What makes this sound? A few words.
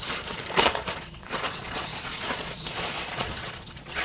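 plastic bag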